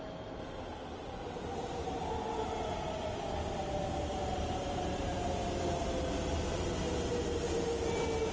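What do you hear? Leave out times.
Hokuso Railway 7300-series train coming into an underground station.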